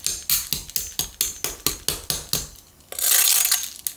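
Crisp, glassy pork crackling on a rolled porchetta clicking sharply under a long knife blade, about five even clicks a second. A little after halfway comes a denser crunch of the crackling for most of a second, and a short burst near the end.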